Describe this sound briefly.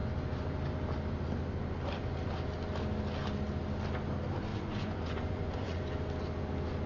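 Heavy engine running steadily at a constant speed, the kind that drives the pump or mixer on a concrete pour, with scattered faint clicks and scrapes from hands and tools working wet concrete.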